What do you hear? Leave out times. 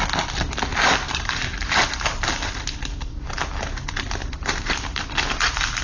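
Plastic wrapper of a 2021 Score football card pack being torn open and crinkled by hand.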